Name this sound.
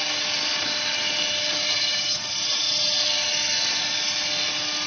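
CNC router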